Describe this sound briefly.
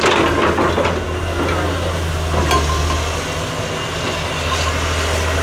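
Caterpillar 320C excavator's diesel engine running steadily, with several bursts of cracking and crashing as trees and branches break.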